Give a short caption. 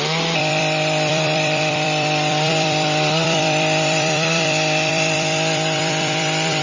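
Petrol chainsaw being started and revving unevenly.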